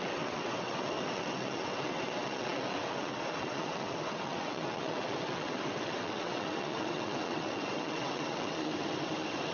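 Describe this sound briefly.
Jet airliner engines running steadily.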